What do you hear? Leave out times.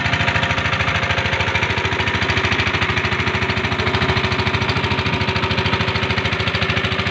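Inboard engine of a small plastic-drum boat running steadily under way, a continuous, even engine drone with rapid firing pulses.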